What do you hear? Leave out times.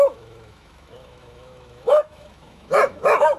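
A dog barking in short sharp barks.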